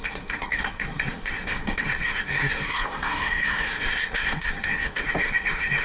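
A metal fork stirring a thickening roux in a saucepan: rapid, rhythmic scraping of the fork against the pan.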